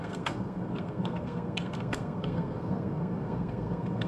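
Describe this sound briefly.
Typing on a laptop keyboard: irregular light key clicks, some in quick runs, over a steady low hum.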